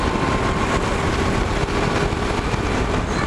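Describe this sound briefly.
Go-kart engine heard onboard during a lap, its pitch rising and falling again and again as the kart speeds up and slows through the corners.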